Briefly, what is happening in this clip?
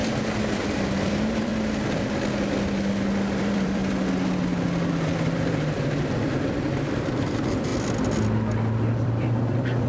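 Car engine heard from inside the cabin while lapping a racetrack, its note falling and rising with throttle and gear changes over steady road and wind noise.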